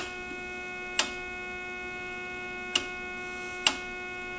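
A faint steady tone with many overtones: the audio test tone fed into an RCA 262 tube radio's phono input, coming through the set distorted because the first audio tube is not working fully. Four sharp clicks sound during it.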